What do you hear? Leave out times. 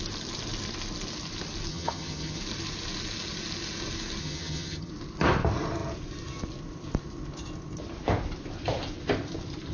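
Lasagna with béchamel sizzling in a frying pan.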